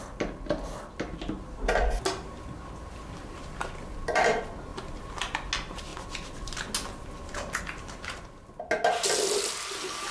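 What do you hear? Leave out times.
Hand washing at a sink: a few soft clicks and rubbing sounds as soap is pumped and lathered.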